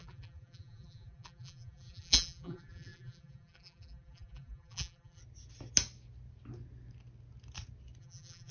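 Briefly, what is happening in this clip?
Chris Reeve Large Sebenza 31 folding knife worked open and shut again and again.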